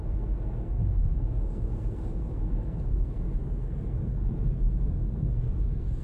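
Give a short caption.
Steady low rumble of a car's engine and tyres on the road, heard from inside the cabin.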